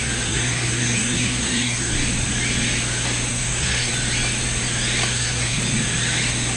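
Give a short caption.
Rural outdoor ambience: repeated chirping animal calls and a steady high drone over a low steady hum.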